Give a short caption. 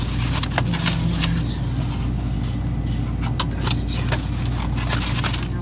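Plastic egg cartons being handled and opened, with many irregular clicks and knocks, over a steady low hum.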